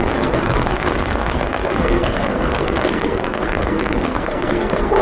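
Rain falling on a city street, heard as an even hiss full of many small, sharp drop ticks.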